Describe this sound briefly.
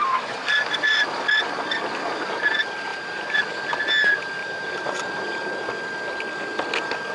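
Garden-scale model train running along its outdoor track, heard from on board the wagon.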